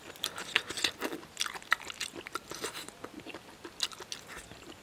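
A person chewing and biting a mouthful of braised pig's trotter with crisp skin, heard as irregular short clicks.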